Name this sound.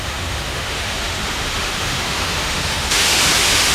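waterfall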